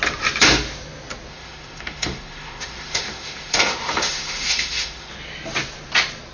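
Scattered clicks and light clatter of small hard objects being handled on a tabletop: laptop screws and screwdriver parts. A sharp click comes about half a second in.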